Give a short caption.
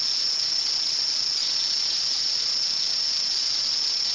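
Insects trilling steadily in a continuous high-pitched trill.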